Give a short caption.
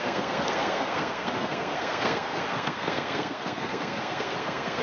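Steady wind noise on the microphone mixed with the jet noise of a Boeing 737-800's CFM56 engines as it lands and rolls out on the runway.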